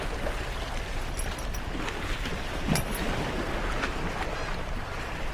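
Wind rushing over the microphone, mixed with small waves splashing and washing against granite jetty rocks.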